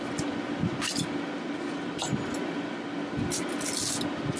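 Small clicks and scraping from handling and prying apart a TI-84 graphing calculator's plastic case and metal shield, with a longer scraping spell near the end, over a steady low hum.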